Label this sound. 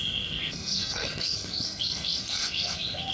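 bird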